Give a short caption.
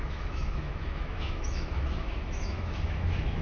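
Small birds chirping faintly.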